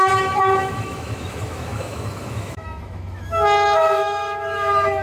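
Two blasts of a train horn: a short one of about a second at the start, and a longer one with several tones sounding together, slightly falling in pitch, from about three and a half seconds in. A steady low hum runs beneath.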